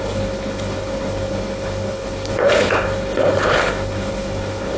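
A spoon knocking twice against the mixing bowl, a sharp tap about two and a half seconds in and a lighter one just under a second later, each followed by a brief scrape as brownie batter is spooned off into paper baking cups. A faint steady hum runs underneath.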